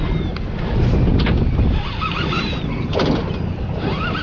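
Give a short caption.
Wind buffeting the microphone, with gulls giving several wavering cries over the water.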